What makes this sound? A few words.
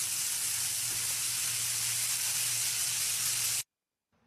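frying food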